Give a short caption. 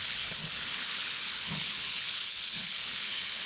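Steam locomotive 4930 'Hagley Hall', a GWR Hall class 4-6-0, standing and blowing off steam in a loud, steady hiss, typical of its safety valves lifting at full boiler pressure.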